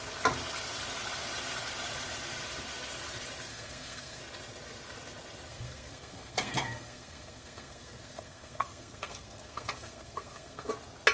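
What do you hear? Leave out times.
Cooked black-eyed peas and their water poured into hot masala in a pan.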